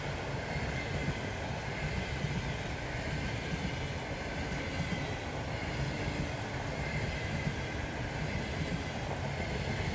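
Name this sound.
passenger train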